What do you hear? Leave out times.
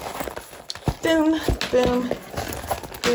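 Vinyl bag crinkling and rustling as hands work it right side out, with small scattered clicks.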